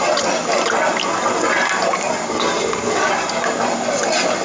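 Wooden spoon stirring a thickening béchamel sauce in a saucepan: soft wet liquid sounds with scattered light clicks of the spoon against the pan.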